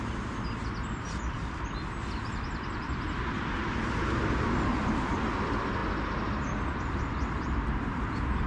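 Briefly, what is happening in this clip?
Steady road traffic from a nearby main road, a continuous wash of tyre and engine noise that swells gently now and then as vehicles pass. Faint short high chirps come and go over it.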